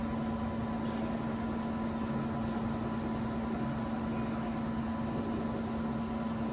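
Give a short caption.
CNC lathe machining a part under flood coolant.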